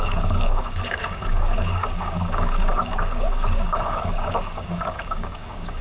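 Water splashing and sloshing along a tandem kayak's hull as it is paddled, with irregular paddle splashes over a steady low rumble.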